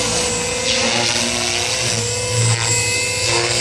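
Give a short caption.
JR Forza 450 radio-controlled helicopter in flight, its rotor and motor giving a steady high whine, with the sound swelling and fading unevenly.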